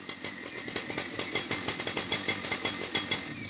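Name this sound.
chainsaw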